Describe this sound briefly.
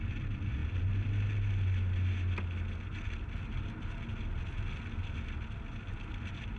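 C6 Corvette's V8 running on the move, with wind and road rush on a hood-mounted camera.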